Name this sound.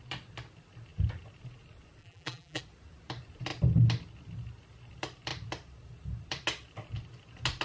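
clicks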